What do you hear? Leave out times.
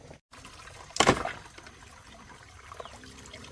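Water being splashed and poured in about four short bursts, with a low trickle between them, as a child washes a car with water.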